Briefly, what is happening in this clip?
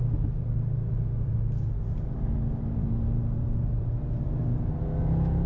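Inside the well-insulated cabin of a 2021 Audi S3 sedan cruising at road speed: a steady low rumble of tyres and road, with the 2.0-litre turbocharged four-cylinder running underneath.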